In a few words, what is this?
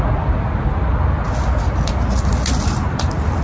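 plant handling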